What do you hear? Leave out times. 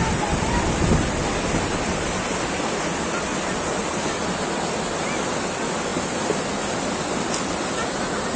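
Fast, shallow, muddy river water rushing and churning over rocks, a steady, unbroken noise.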